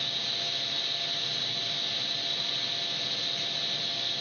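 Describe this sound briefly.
Extrusion blow molding machine running steadily with the mold closed, a loud machine drone with a few steady tones.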